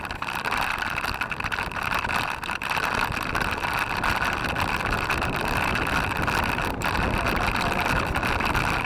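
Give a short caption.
Continuous wind and riding noise on a bicycle-mounted camera during a race lap: a loud, steady rush with rumble from the knobby tyres rolling over grass and dirt, and a couple of brief knocks from bumps in the course.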